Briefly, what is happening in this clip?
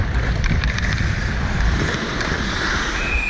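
Ice hockey play heard from an action camera on the rink: skates scraping the ice and sticks and puck clacking, over a steady low rumble of air on the microphone, with players' voices calling out.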